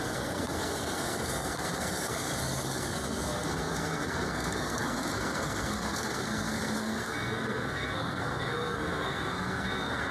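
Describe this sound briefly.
Steady rumbling hiss of model trains running on layout track, mixed with the general noise of the exhibit hall.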